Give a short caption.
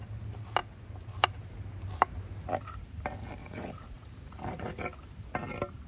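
Chef's knife on a wooden cutting board.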